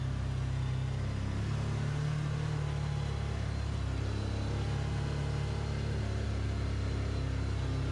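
Can-Am Commander side-by-side's V-twin engine running steadily under way, heard from inside the cab as an even drone over a wash of road and wind noise.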